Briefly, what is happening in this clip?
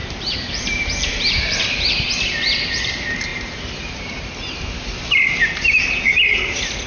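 Outdoor birdsong: birds chirping in runs of quick repeated high notes, coming and going in several bursts over a faint steady background hiss.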